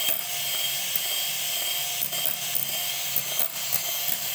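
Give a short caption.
Electric hand mixer running steadily, its beaters whipping instant coffee, sugar and ice water into a thick, foamy coffee cream, with a motor whine and light clicks.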